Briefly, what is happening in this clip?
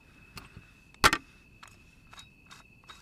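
Handling noise from a cylindrical metal coffee kit.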